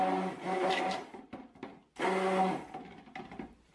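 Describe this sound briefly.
Stick blender running in a small plastic jug of cold process soap batter, switched on and off in short pulses.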